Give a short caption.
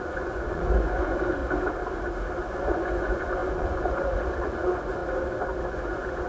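A-Class catamaran sailing.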